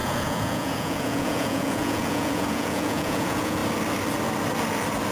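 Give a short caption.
Claas Lexion 540 combine harvester running steadily under load while harvesting, its engine and threshing machinery making a continuous loud drone.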